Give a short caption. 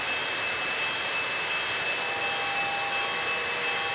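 Several O-gauge three-rail model trains running around the layout: a steady rolling roar of wheels on track, with a thin high whine through most of it and short horn-like toots that come and go several times.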